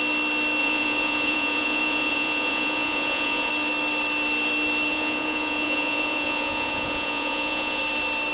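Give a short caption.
Blower motor of a homemade roaster running steadily: a constant whirring hum with a fixed high whine.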